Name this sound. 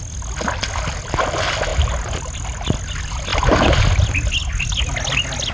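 water splashing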